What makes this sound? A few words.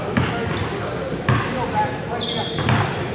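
basketball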